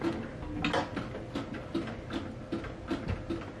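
Manual clamshell heat press being clamped shut by its lever handle, with one sharp clack about a second in, followed by faint, even ticking at about three ticks a second.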